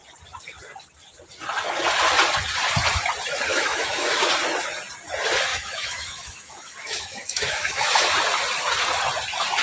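Water splashing and trickling, starting about a second in and going on unevenly, with short lulls.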